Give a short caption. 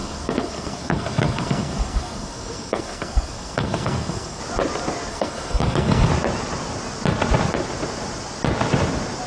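Aerial firework shells of a starmine display bursting one after another.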